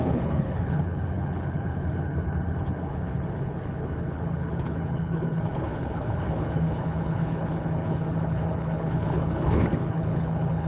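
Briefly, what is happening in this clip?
Detroit Diesel Series 60 engine of an MCI D4000 coach heard from the rear seats, pulling under load and getting louder, its pitch rising and dipping.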